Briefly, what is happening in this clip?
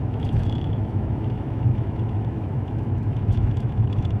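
Steady low rumble of a car driving at road speed, heard from inside the cabin: engine and tyre noise, with a few faint clicks.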